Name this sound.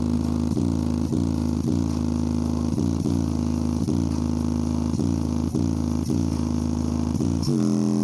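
bluetooth speaker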